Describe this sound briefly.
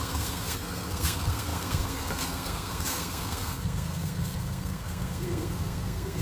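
Steady low kitchen hum with a hiss, from the gas hob under a pan of broth and the cooker hood.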